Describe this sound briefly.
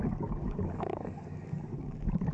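Underwater sound of a scuba diver breathing through a regulator.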